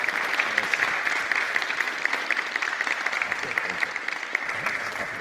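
Audience applauding, a dense patter of many hands clapping that tapers off toward the end.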